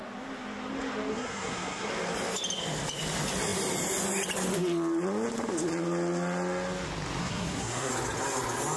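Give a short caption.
Rally cars driven flat out on a special stage, one after another. Each engine revs up hard and drops back in steps through quick gear changes as the car passes.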